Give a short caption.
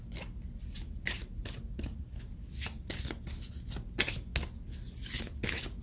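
A deck of tarot cards being shuffled by hand.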